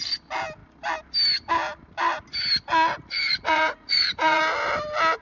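Donkey braying: a long run of hee-haws, about three calls a second, alternating high squealing notes with lower honking ones.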